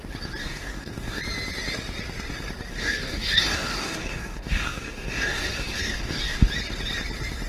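Electric RC truck's motor whining, its pitch wavering up and down in short glides as the throttle is worked, with a single sharp knock near the end.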